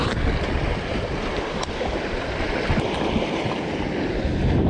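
Wind buffeting the microphone over water lapping against a small inflatable skiff, with a few faint clicks. A louder gust comes in near the end.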